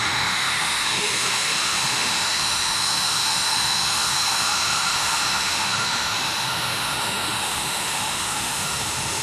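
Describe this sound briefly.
F-22 Raptor's twin Pratt & Whitney F119 turbofan engines running at taxi power: a steady, loud jet whine with high, piercing tones over a rushing roar.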